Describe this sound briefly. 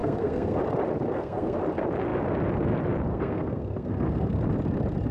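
Fordson tractor's engine running steadily under load as it pulls a plough, growing louder as it draws nearer.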